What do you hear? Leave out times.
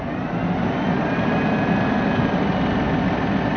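Automated side-loader garbage truck's engine running.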